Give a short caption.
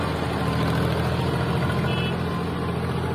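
Sonalika DI 745 RX tractor's diesel engine running steadily under load, pulling a fully loaded trolley of sand through loose ground.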